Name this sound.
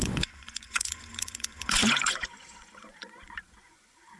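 water splash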